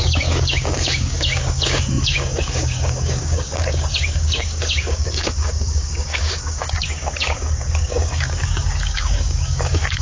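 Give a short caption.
Close-up chewing and mouth sounds of a person eating.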